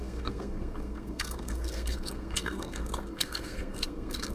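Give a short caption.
Close-miked chewing and biting: many short, wet mouth clicks and smacks of a person eating saucy braised shellfish, over a steady low hum.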